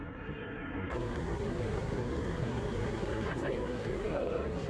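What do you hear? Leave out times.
Whitewater rushing loud and close through a boulder rapid, heard from a kayak. Its tone changes abruptly several times as the recording cuts between cameras.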